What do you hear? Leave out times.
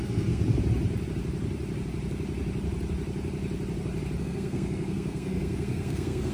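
Street traffic of motorcycles and cars, engines running in a steady low rumble.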